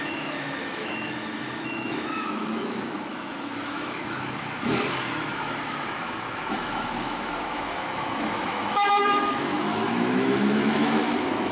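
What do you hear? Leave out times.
Scania K360iB coach's rear-mounted five-cylinder diesel engine running as the bus moves off and passes.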